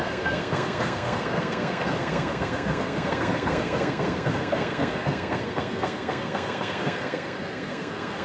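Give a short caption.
Tank cars of a long, heavy freight train rolling slowly past. Steel wheels rumble steadily on the rail, with runs of rhythmic clickety-clack as the trucks pass over rail joints.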